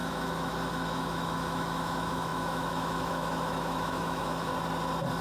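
Steady hiss of a lampworking bench torch burning, over an even electrical hum, with one light click just after the start.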